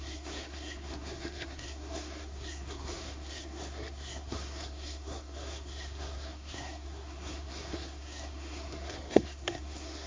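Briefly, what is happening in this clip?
Carbon-steel blade of a KA-BAR Pestilence Chopper carving shavings from alligator juniper: a continuous run of short scraping strokes of steel on wood.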